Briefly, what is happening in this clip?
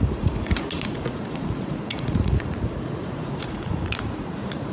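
Scattered light clicks and taps with low rumbling handling noise as a mixing bowl of cream-cheese filling and a spatula are handled.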